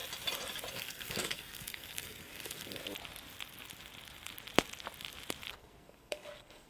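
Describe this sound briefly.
Sliced cep mushrooms frying in butter in a steel pan over a campfire: a steady sizzle with sharp pops here and there.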